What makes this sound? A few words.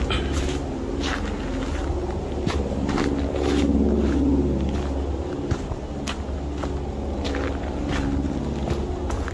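footsteps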